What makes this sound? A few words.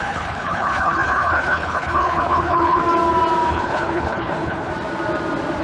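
fire truck siren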